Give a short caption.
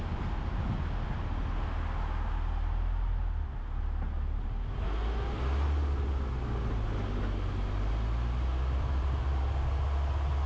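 A car driving along a road: a steady rush of tyre, road and wind noise under a low engine hum.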